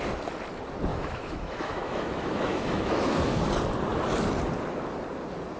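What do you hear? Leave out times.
Surf washing in at the shoreline, with wind buffeting the microphone.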